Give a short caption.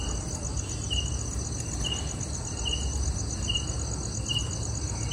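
Insects chirping.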